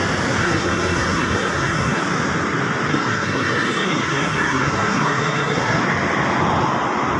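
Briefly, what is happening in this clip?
Steady rush of street traffic noise.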